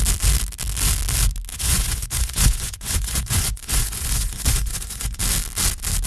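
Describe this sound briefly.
Velcro hook and loop strips crunching and rasping against each other right on the microphone: a loud, continuous crackling scratch broken by many short gaps.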